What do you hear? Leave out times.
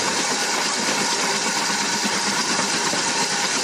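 GWR 4575-class 'Small Prairie' 2-6-2T steam locomotive running, heard from the cab side as a loud, steady hiss of steam and rushing air.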